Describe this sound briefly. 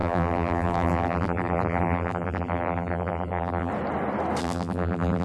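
Steady wind rumble on the microphone, with a low steady hum underneath.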